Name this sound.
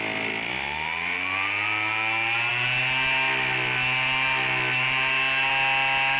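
mist blower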